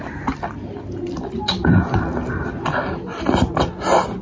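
Close-miked mouth sounds of eating spicy instant noodles: chewing, a sharp click a little before one and a half seconds in, then noodles slurped into the mouth in two short bursts near the end.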